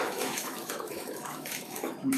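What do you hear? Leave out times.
Close-up eating sounds of two people eating saucy braised pork ribs by hand: wet chewing and lip smacks, with fingers pulling meat off the bones. Many short, irregular smacks and clicks.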